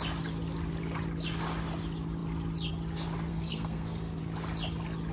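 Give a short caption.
A steady low motor hum.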